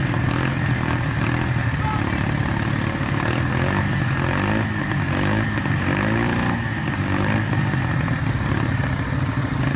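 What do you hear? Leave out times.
ATV engine running under load as the four-wheeler churns through deep muddy water, its engine speed rising and falling, with splashing and indistinct voices.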